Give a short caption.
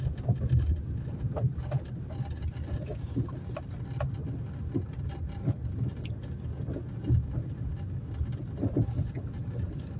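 Car driving along a dirt road, heard from inside: a steady low rumble of engine and road, with scattered short knocks and rattles throughout.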